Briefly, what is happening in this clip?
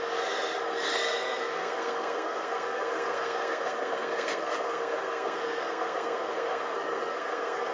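A steady mechanical hum with a held tone in it, unchanging, with no voice.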